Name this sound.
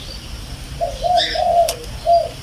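dove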